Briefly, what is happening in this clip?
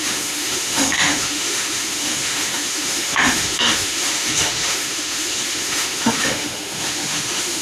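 Shredded chicken sizzling in a hot frying pan as a wooden spatula stirs and tosses it.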